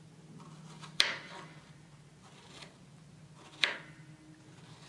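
A kitchen knife cutting through a strawberry and tapping down on a wooden cutting board: three sharp taps a second or more apart, over a faint steady hum.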